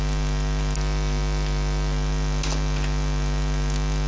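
Steady electrical mains hum with its even overtones, picked up on the recording, with a few faint clicks.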